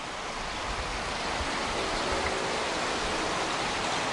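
Water rushing and splashing over rocks into a shallow river, with a steady hiss that grows louder over the first second or so and then holds.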